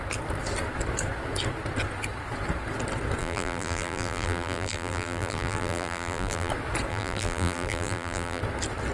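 Close-up eating sounds: chewing with wet smacks and clicks of the mouth, and fingers squishing and gathering rice and minced beef on a wooden tray for the next handful. A steady low rumble and hiss lies under it all.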